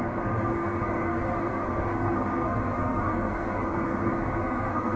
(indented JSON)
{
  "title": "Przewóz, Kraków, Poland - (113) Roomtone / drone",
  "date": "2017-04-21 16:20:00",
  "description": "The recording took place in old industrial buildings, that are now replaced by blocks of flats.\nDuring the transition period, those buildings were mostly empty with this specific reverberance of the roomtone.\nRecorded with Sony PCM D100",
  "latitude": "50.04",
  "longitude": "19.99",
  "altitude": "198",
  "timezone": "Europe/Warsaw"
}